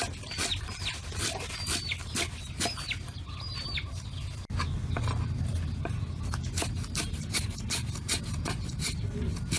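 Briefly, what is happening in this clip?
Kitchen knife chopping on a round wooden chopping block.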